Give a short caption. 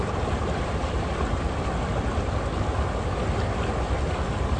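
Shallow river water spilling over a low rock ledge and churning white, a steady rushing and splashing with no let-up.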